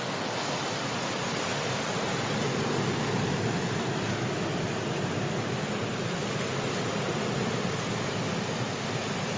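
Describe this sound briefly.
Ocean surf breaking and washing in a continuous roar of water, with waves swelling louder now and then, most of all in the latter part.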